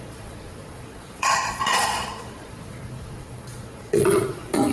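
Metal cooking pots and lids clanking as they are handled: two knocks with short ringing about one and a half seconds in, then a quick run of clanks near the end.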